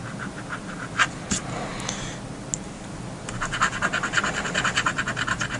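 A coin scratching the silver coating off a paper scratch-off lottery ticket: a couple of light ticks, then from about halfway in a quick run of rapid back-and-forth scraping strokes.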